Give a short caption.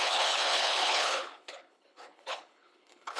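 Operation board game's electric buzzer going off in harsh buzzes, each set off when the tweezers touch the metal edge of a cavity and light the patient's red nose.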